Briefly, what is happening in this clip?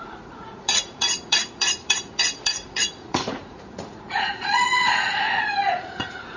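Heavy cleaver chopping goat meat and bone on a wooden log chopping block.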